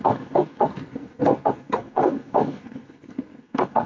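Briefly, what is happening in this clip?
Stylus tapping and knocking against an interactive whiteboard's screen while writing and picking tools.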